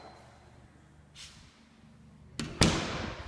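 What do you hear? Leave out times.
A door being handled.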